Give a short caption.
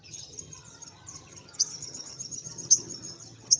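Sogok ontong sunbird singing.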